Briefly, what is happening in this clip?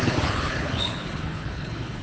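Street traffic.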